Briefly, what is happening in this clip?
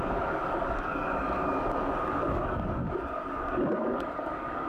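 Underwater recording: a loud, steady, muffled rumble and swish of water moving against the camera, with a faint steady high whine running through it.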